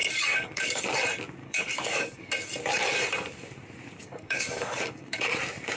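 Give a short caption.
Metal spoon scraping and clinking against a steel pan as semolina is stirred while it roasts to golden. Irregular scraping strokes with a few sharp clinks, kept going so the semolina doesn't catch or burn on the bottom.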